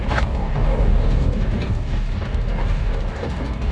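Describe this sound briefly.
A boat under way at sea.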